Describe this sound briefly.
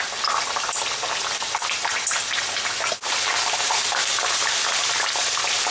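Banana puris frying in hot oil: a dense crackling sizzle that builds up as more rounds of dough are slid into the oil one after another.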